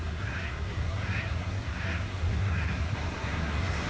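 A bird calling faintly: four short calls evenly spaced about two-thirds of a second apart, with a fainter fifth near the end, over a low steady rumble.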